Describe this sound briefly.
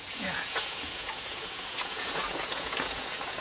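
A hot stone lowered with metal tongs into liquid in a steel bowl, sizzling and hissing as it boils the liquid into steam.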